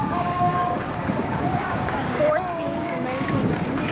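Voices calling out across the field, with several drawn-out shouted calls and some chatter, none of it close enough to make out words.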